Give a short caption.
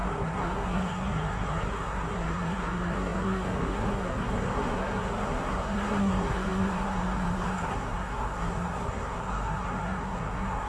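Large diesel engines of a Hitachi EX2600 mining excavator and haul trucks running steadily, their pitch rising and falling as the machines work.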